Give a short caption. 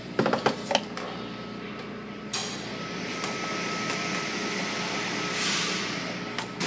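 Water from an automatic car wash spraying onto a car's windshield and body, heard from inside the cabin over a steady low hum.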